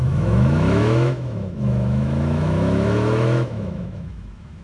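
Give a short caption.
Lifted Jeep's engine working under load as it climbs a steep rock ledge. It runs steadily.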